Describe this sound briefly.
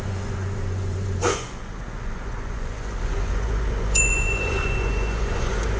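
Truck engine running while driving, heard from inside the cab, its pitch stepping up and down several times as it shifts gears.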